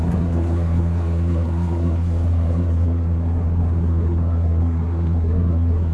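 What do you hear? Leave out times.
Side-by-side UTV engine running at a steady speed while driving along a rough dirt track, heard loud from inside the vehicle: a constant low drone with only slight rises and falls in pitch.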